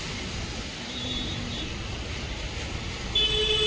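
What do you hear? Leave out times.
Road traffic on a rain-wet street.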